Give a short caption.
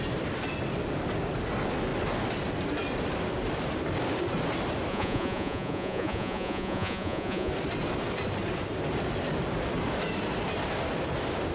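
A freight train of autorack cars rolling past close by, a steady rumble and clatter of wheels on rail.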